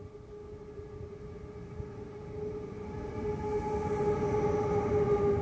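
Electric freight locomotive approaching and passing at speed, hauling a train of semi-trailers on rail wagons. A steady hum with overtones rides over the rumble of the wheels and grows louder as the train nears, loudest near the end.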